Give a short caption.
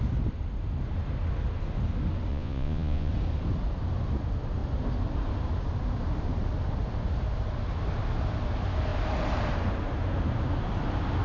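Steady road and wind noise from a vehicle driving along a street.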